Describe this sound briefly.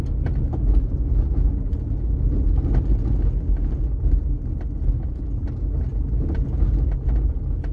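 A car driving: a steady low rumble of road and engine noise.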